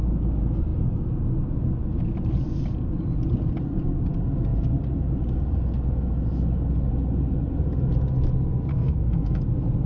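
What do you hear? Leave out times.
Volvo S40 1.6D's turbodiesel four-cylinder engine and tyre noise as the car is driven, a steady low rumble.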